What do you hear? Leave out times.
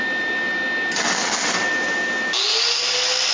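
Metalworking on steel bottle-jack parts.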